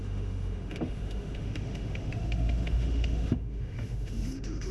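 Car running and rolling forward, heard from inside the cabin: a low rumble that grows louder about halfway through, with a quick run of faint high ticks over it and a sharp click near the end of the swell.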